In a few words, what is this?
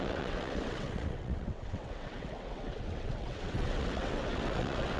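sea waves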